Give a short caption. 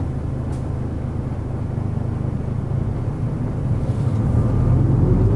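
Diesel engine of a Nissan Diesel KL-JP252NAN city bus, heard from inside the cabin, running steadily at an even pitch.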